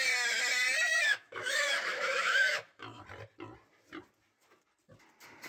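Pig squealing loudly in two long, wavering cries of about two seconds and a second and a half, then a run of short, quieter grunts.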